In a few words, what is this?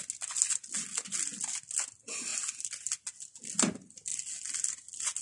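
plastic wrapping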